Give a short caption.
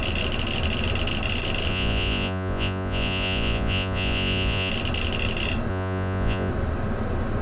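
HDD Clicker board making rapid, hard-disk-like seek clicks in time with the PC's drive-activity LED, standing in for a silent SD-card drive.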